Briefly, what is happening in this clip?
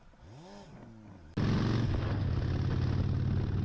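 Motorcycle engine running loudly and steadily on the road, picked up by the rider's bike-mounted camera with road and wind noise.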